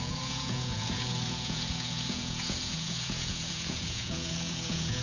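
Chicken kababs sizzling as they shallow-fry in oil in a pan, with scattered clicks of a utensil against the pan as they are turned, over a low steady hum.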